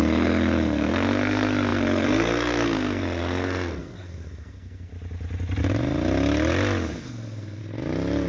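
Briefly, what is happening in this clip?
Polaris RZR side-by-side engine revving in repeated bursts of throttle, its pitch rising and falling over and over as it crawls up rock ledges.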